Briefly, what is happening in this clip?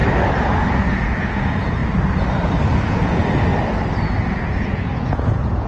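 Road traffic: a vehicle passing on the street.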